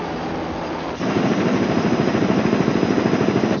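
Helicopter lifting off: the turbine engine runs with a thin, steady high whine over the rapid pulsing beat of the rotor, which grows louder about a second in. The sound cuts off abruptly just before the end.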